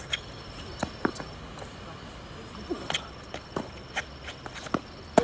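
Tennis ball being struck by rackets and bouncing on a hard court during a rally: a string of sharp, short pops, about eight in all, the loudest near the end.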